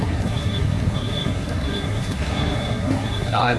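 Steady low background rumble, with faint high-pitched beeps recurring about every half second; a voice starts near the end.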